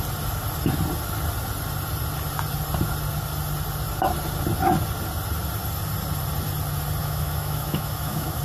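A wooden spoon stirring milk and sago in a non-stick pan, giving a few faint knocks against the pan, the sharpest about four seconds in. A steady low hum runs underneath.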